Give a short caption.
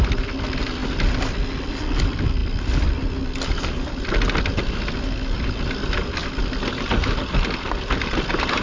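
Mountain bike being ridden on a dirt trail: wind buffeting the microphone, with steady tyre noise and frequent clicks and knocks from the bike rattling over bumps.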